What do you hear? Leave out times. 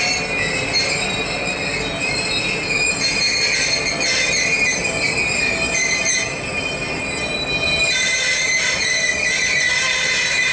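Intermodal freight train of pocket wagons loaded with semi-trailers rolling slowly past, its wheels squealing in a chorus of high-pitched tones.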